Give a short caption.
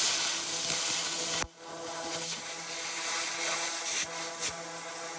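Oxy-fuel cutting torch cutting thin-wall square steel tubing.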